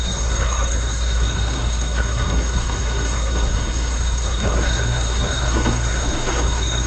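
Loud, steady drone inside a C-47's cabin from its twin Pratt & Whitney R-1830 radial engines and the rushing slipstream while paratroopers exit in flight.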